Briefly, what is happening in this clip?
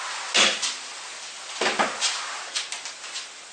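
Flat mop being worked over a floor.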